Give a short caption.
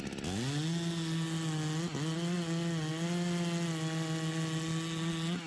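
G466 two-stroke chainsaw idling.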